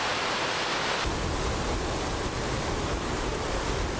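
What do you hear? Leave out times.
Steady rushing of Jōren Falls, a basalt-faced waterfall about 25 m high, and its stream.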